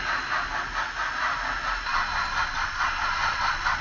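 HOn3 model steam locomotive and its freight cars running along the track: a steady rattle from the small motor, gearing and wheels.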